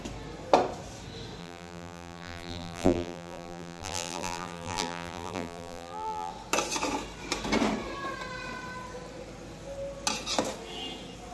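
A metal spoon scraping through steamed biryani rice and knocking against the sides of a large aluminium pot, with about eight sharp clinks spaced irregularly.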